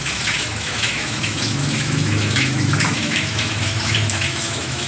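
Steady rain, with heavy drops splashing at irregular moments over a continuous wash of running water.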